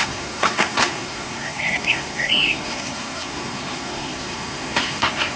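Shovel working soil: a scrape, then a quick run of three sharp knocks, and two more knocks later on. A bird chirps a few times in between.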